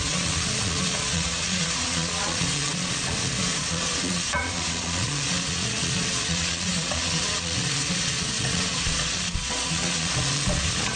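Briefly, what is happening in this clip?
Chicken, onion and tomato sizzling steadily in hot oil in a nonstick wok on a gas burner, sautéed and stirred with a wooden spatula that scrapes the pan.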